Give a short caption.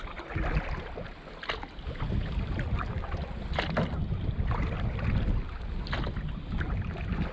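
Canoe being paddled across a choppy lake, with wind rumbling on the microphone and water slapping the hull.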